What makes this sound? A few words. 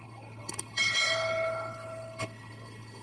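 backhoe loader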